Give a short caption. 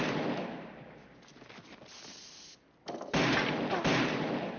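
Colt Python .357 Magnum revolver firing four loud shots.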